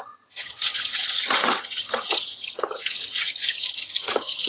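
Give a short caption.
Clear plastic lollipop wrappers crinkling and tearing as they are pulled open by hand.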